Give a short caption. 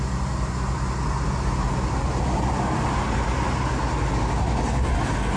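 Engine of heavy demolition machinery running steadily.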